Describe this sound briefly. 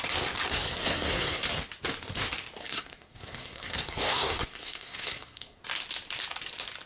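Clear cellophane bouquet wrapping being handled and pulled off the flowers: dense crinkling and crackling.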